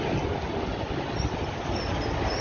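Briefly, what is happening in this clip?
Heavy road traffic rumbling steadily as a large truck passes on the road alongside.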